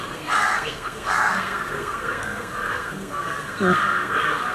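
Crows cawing, a run of calls one after another, the first two the loudest.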